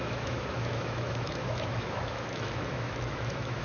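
A bull terrier licking and chewing a piece of soft, juicy mango held in a hand: wet smacking and small clicks scattered all through. A steady low hum runs underneath.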